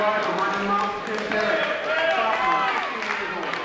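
Indistinct talking voices, with no words made out.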